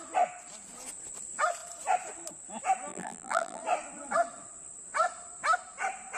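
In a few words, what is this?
dog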